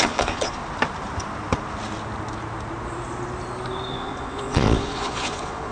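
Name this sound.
car tailgate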